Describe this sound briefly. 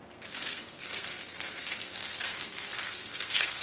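Thin clear plastic wrapper crinkling and crackling as it is pulled off a small mochi squishy toy by hand.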